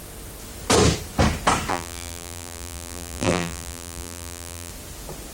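A series of sharp bangs with short tails. A loud one comes about half a second in, three quicker ones follow within the next second, and one more comes about two and a half seconds later.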